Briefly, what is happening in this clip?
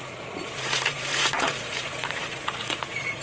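A car tyre rolling over and crushing packaged food: plastic and cardboard wrappers crackling and crinkling while the contents crunch, in several separate bursts.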